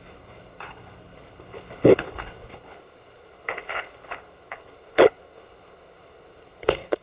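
Handling sounds from building a plastic trash-bag kite: scattered soft rustles and taps, then a loud cluster of sharp clicks and knocks near the end.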